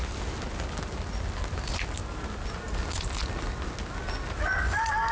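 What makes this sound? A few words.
rooster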